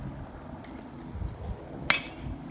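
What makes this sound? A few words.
baseball bat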